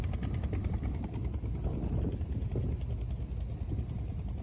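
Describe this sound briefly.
Customized classic cars and pickups driving slowly past one after another, their engines running loud and low, with a few brief swells as drivers give throttle.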